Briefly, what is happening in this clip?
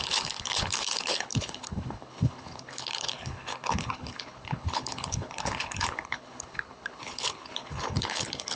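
Thin clear plastic parts bag crinkling and crackling as hands work it open.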